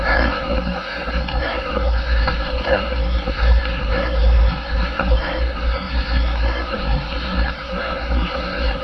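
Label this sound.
wind noise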